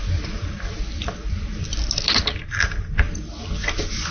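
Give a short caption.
Close-miked eating sounds of sauce-dipped cooked shrimp being bitten and chewed: soft, wet, squishy chewing broken by a few sharp clicks.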